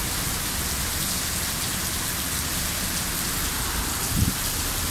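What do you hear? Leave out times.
Heavy rain pouring steadily onto pavement and street, a dense even hiss of a downpour in a thunderstorm.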